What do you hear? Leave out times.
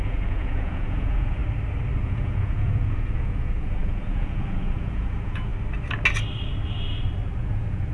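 Steady low mechanical rumble throughout, with two short clusters of sharp clicks.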